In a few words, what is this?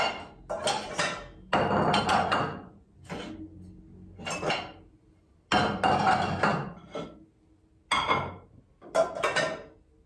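dishes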